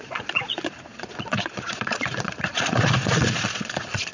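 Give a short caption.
Quail and a hen moving about, with short high chirps and many small pecking and scratching clicks.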